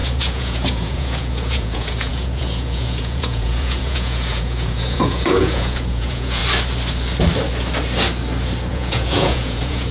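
Scattered soft clicks, scrapes and knocks, the loudest a sharp knock about five and a half seconds in, from an old cat moving about in a plastic litter box, over a steady low hum.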